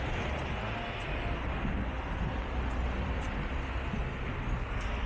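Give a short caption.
Street traffic: car engines running and tyres on the road as cars pass close by, a steady low rumble under a wash of road noise.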